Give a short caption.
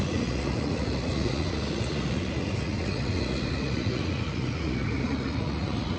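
Double-stack intermodal freight train rolling past: a steady, unbroken rumble of steel wheels on the rails.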